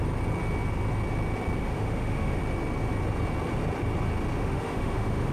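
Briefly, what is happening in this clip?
Helicopter in flight heard from inside the cabin: a loud, steady rotor and engine drone with a thin, steady high whine on top.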